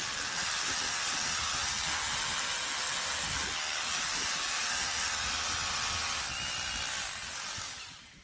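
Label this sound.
rotary hammer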